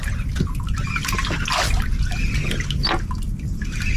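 Water lapping and dripping against the hull of a small drifting outrigger fishing boat, a scatter of small splashes and drips over a low steady wash.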